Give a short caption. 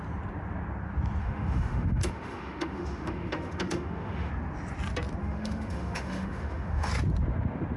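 Car keys jangling and clicking as the ignition key is worked out of the steering column with the four-speed shifter in reverse, as this Ford requires.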